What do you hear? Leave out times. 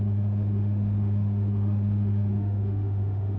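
Cabin drone of a Bombardier Q400's propellers in flight.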